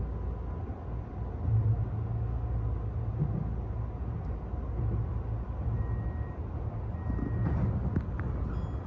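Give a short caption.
Tokyu new 5000 series electric train running at speed, heard from inside the driver's cab.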